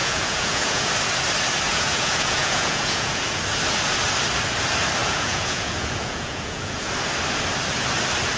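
Hurricane wind and rain outside: a steady rushing noise that swells and eases in gusts.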